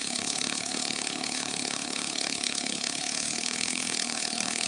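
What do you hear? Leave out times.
Conley 120 dual-overhead-cam four-valve four-stroke glow engine running steadily with a propeller on a test stand.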